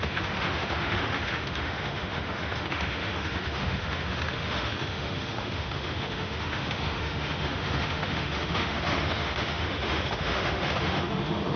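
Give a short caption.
Automatic car wash spraying water and foam onto the car's windshield and body, heard from inside the car as a dense, steady drumming patter.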